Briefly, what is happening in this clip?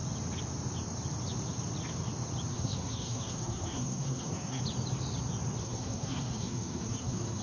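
City-park ambience: a steady high chorus of insects, scattered short bird chirps, and a low steady rumble of city traffic underneath.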